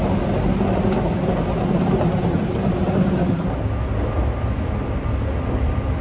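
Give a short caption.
Airport moving walkway running with a steady rumble, over the hum of the terminal corridor.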